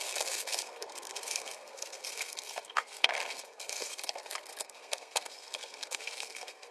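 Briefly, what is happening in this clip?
Plastic packaging and containers handled on a tabletop.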